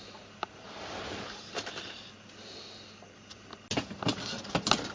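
A cat's claws scrabbling and rattling against a wire grille and cardboard as it tries to claw its way through: a quick run of sharp scratchy clicks that starts about four seconds in, after a quiet stretch with a few faint soft sounds.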